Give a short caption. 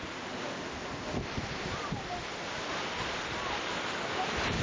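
Wind buffeting the microphone.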